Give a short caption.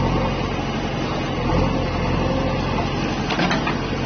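Heavy diesel machinery engines running steadily.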